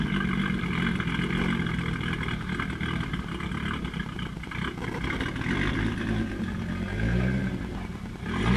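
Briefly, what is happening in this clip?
Car engines running.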